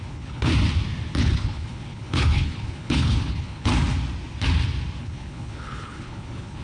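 A volleyball bounced on a hardwood gym floor six times at a steady pace, each bounce echoing in the large hall.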